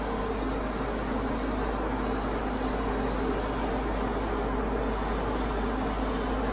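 Mr Hobby airbrush spraying solvent-based candy green paint: a steady hiss of compressed air, with a steady motor hum underneath.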